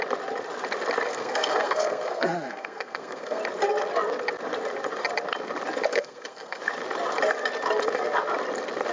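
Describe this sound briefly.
Bicycle rear freewheel ticking steadily as the bike rolls along without pedalling, over a rustling background of the bike moving through long grass.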